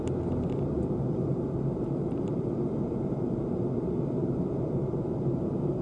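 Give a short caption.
Steady rumble of a moving car heard from inside its cabin: tyre and road noise with the engine running at an even speed.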